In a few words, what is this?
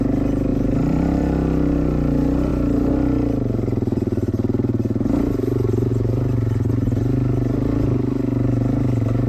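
dirt bike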